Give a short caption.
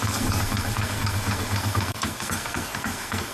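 Small model Ringbom Stirling engine running.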